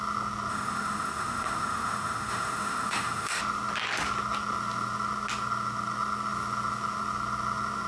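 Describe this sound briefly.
A steady background hum.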